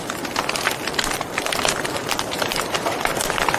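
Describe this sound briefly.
Wood fire burning in a fireplace: irregular crackles and pops from the logs over a soft hiss.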